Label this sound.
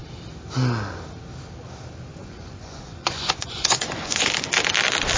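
person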